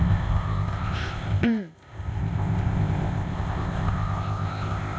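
Motorcycle engine running as the bike rides along. About two seconds in its pitch drops sharply and the sound briefly falls away, then it picks back up and runs steadily again.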